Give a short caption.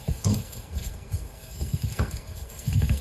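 Rolling pin worked back and forth over dough on plastic film on a wooden countertop.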